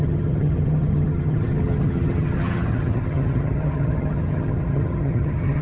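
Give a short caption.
Opel ecoFLEX car engine running at low revs, heard from inside the cabin as a steady low rumble.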